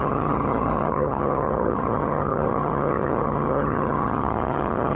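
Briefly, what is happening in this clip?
Drain jetter's engine running steadily with a constant hum.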